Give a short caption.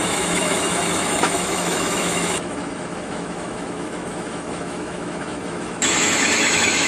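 Metal lathe running with a steady hum, and stretches of louder high hiss as the cutting tool bites into the spinning steel part.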